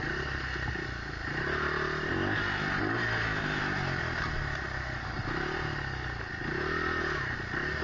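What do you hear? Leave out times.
Dirt bike engine running at trail pace, its pitch rising and falling as the throttle is opened and closed.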